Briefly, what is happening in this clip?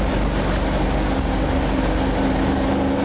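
1981 Dodge B300 van's custom 360 cubic-inch V8, on headers, running steadily while the van cruises, heard inside the cab with a heavy low rumble and road noise. The engine note drifts up and down in pitch.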